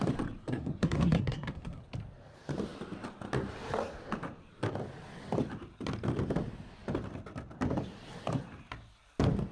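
Skateboard rolling and carving inside a hollow waterslide pipe: wheels rumbling on the curved wall, with repeated irregular thunks and knocks of the board against the surface. A loud hit comes near the end as the skater comes down with a hand on the wall.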